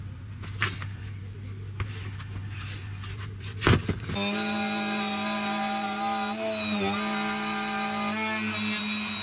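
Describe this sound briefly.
A small motor running with a steady hum that dips briefly in pitch a few times.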